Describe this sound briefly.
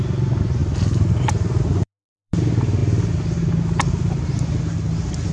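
A small engine running steadily at idle, a low drone with a fast even pulse.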